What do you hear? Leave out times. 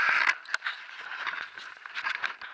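Footsteps crunching and rustling through dry fallen leaves.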